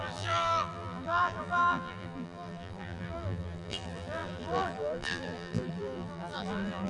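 Shouted calls from players on a soccer field, voices rising and falling in pitch, with several sharp knocks between them; the loudest knock comes about five seconds in.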